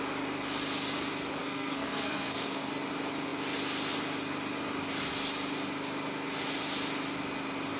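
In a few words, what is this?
machine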